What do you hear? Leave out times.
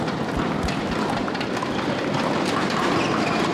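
Steady background noise of an indoor tennis hall, with faint knocks of tennis balls being hit in a warm-up rally.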